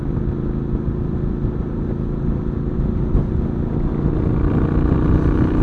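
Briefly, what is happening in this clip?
Triumph Scrambler 900's parallel-twin engine running through an Arrow exhaust at road speed.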